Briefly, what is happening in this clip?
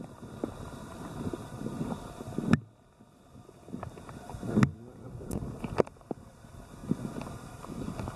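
Water sloshing and gurgling around a camera held underwater, in irregular surges broken by several abrupt cuts.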